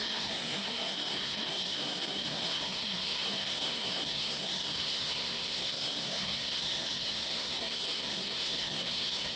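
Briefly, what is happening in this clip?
Horizontal band sawmill running and sawing lengthwise through a long log: a steady high-pitched hiss of the band blade in the wood over the machine's running noise, unchanging throughout.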